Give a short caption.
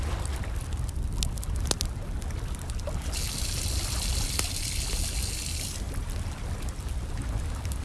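Fire crackling with scattered sharp pops over a low steady rumble, mixed with trickling, running water.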